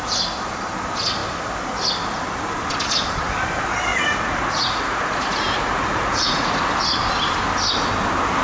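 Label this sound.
bird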